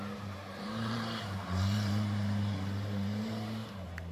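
Off-road 4x4's engine revving under throttle, its pitch dipping and rising several times as the driver works the accelerator.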